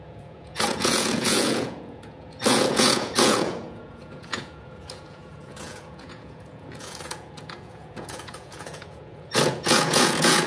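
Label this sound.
power tool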